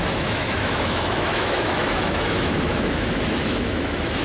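Covered hopper cars of a freight grain train rolling across a steel girder bridge, a steady loud rumble of wheels on the rails.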